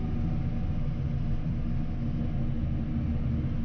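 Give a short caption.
Case IH tractor's diesel engine running steadily as the tractor drives along, heard from inside the cab as a constant low drone.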